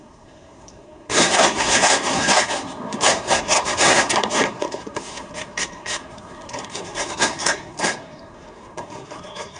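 Handsaw cutting through a timber decking board in quick back-and-forth strokes, cutting a corner notch out of a slat. The sawing starts about a second in, is strongest at first and thins out around eight seconds in.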